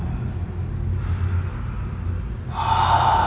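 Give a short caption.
Deep breaths in and out through the mouth, long and heavy, the last one the loudest.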